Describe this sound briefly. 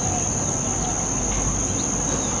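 Steady high-pitched drone of crickets or cicadas, with scattered faint bird chirps.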